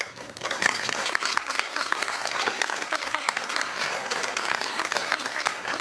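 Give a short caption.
Audience applauding.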